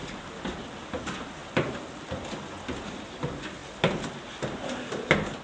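Irregular knocks and clatters over a steady hiss, with sharper bangs about one and a half seconds in, about three and a half seconds in and near the end, after which the sound cuts off abruptly.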